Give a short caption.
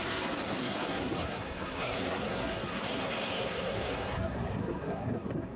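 Freight cars rolling past at close range, steel wheels clattering over the rail joints.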